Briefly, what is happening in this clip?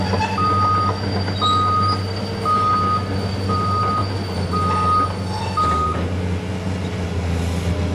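Tracked demolition excavator's diesel engine running steadily.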